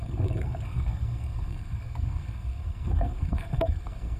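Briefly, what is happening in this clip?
Scuba diver breathing through a regulator underwater.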